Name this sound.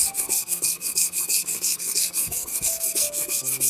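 knife sharpening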